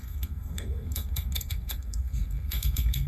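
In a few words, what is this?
utility knife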